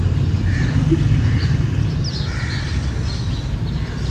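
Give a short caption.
Outdoor ambience of crows cawing again and again over a low, steady rumble.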